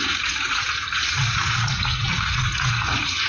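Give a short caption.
Breadcrumb-coated chicken lollipops frying in hot oil in a pan, a steady sizzle throughout, with a few short knocks of a slotted spoon against the pan.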